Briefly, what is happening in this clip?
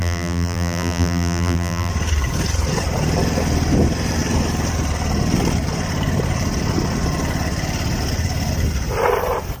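Motorcycle engines running at low speed over a rough dirt trail, a steady low rumble.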